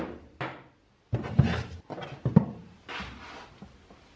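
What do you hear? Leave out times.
Hand tools (pliers and wire strippers) clacking and knocking as they are hung on a steel-rod tool rack.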